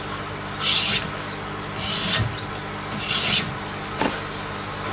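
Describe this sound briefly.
Wicked Edge 400-grit diamond stones drawn across a clamped knife blade's edge.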